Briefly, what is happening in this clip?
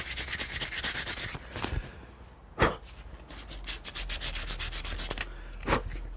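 Folded sandpaper rubbed quickly back and forth by hand in a routed slot in MDF, cleaning up the cut edges, in two bouts of rapid strokes.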